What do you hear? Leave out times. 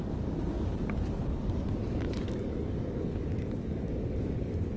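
Wind buffeting the microphone over the steady rush of surf.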